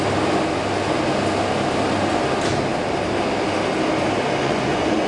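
Main electric drive motor of a 1M63 (DIP300) heavy lathe running steadily with a constant hum, the friction clutch in neutral so the spindle is not driven.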